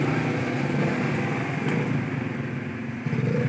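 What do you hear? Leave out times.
Motor vehicle engines running and passing, swelling and fading several times.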